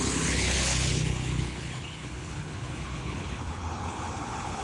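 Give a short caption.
Road traffic: motorcycles and cars passing close by.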